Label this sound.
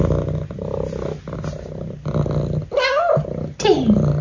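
cat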